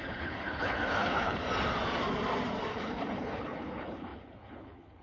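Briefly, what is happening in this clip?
Jet fighter flying past: rumbling engine noise with a whine that falls in pitch.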